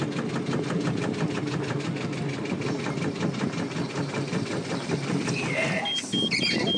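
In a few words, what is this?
boat engine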